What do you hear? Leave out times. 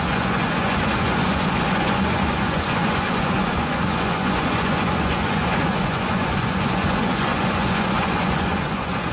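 Steady rain falling on a car's windshield and roof, heard from inside the car, with a low rumble underneath.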